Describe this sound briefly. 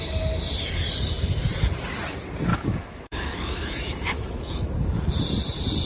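Molotow aerosol spray paint can hissing in three long bursts as paint is sprayed onto a wall.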